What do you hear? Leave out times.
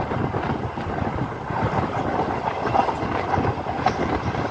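A passenger train coach of the Pamani Express running at speed, heard from an open window. There is a steady rumble of wheels on rails, with a few short clicks scattered through it.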